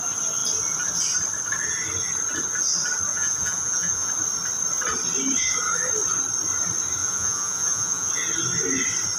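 Beef pieces being stirred in a thin marinade with a silicone spatula in an aluminium pressure cooker: soft, scattered wet scrapes and stirring sounds. Under them runs a steady high-pitched whine.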